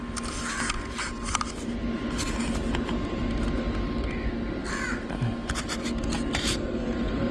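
A bird's harsh cawing calls, a crow by their sound, over scattered light clicks and knocks of hands handling the motorcycle's headlamp assembly.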